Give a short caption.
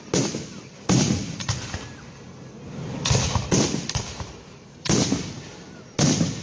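Aerial fireworks shells bursting in the sky: about ten sharp booms at uneven intervals, each trailing off as it fades.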